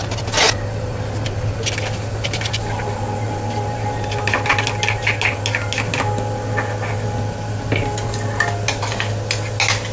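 Cumin seeds frying in hot oil, starting to sizzle and splutter with scattered crackles and pops, denser around the middle and with a couple of sharp pops near the end, over a steady low hum.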